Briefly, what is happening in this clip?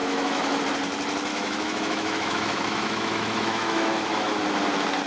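A Brahman diesel engine driving a JF-40 forage chopper through belts and pulleys, with the cutterhead and blower chopping stalks and throwing the cut forage out of the spout.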